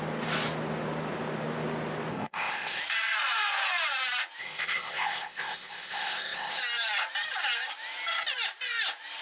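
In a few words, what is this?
angle grinder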